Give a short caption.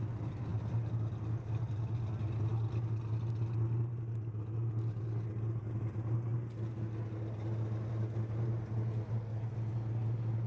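An engine running steadily at one constant low pitch, with no revving, under a general outdoor haze of noise.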